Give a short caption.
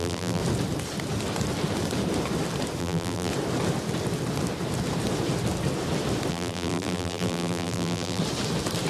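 Reading 2102, a 4-8-4 steam locomotive, working with its train: a steady, dense rumbling roar of exhaust and running noise with no separate beats.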